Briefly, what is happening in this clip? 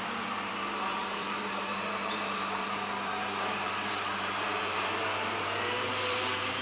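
Whirring of a Leadfeather SkyCart's four small motors and propellers in flight, with a faint high whine that rises and falls a little as the throttle changes, over a steady low hum.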